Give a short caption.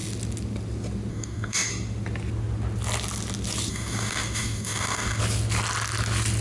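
Hands kneading and folding slime mixed with foam beads, sequins and glitter in a glass bowl: irregular sticky crackling and squelching, with a few sharp pops.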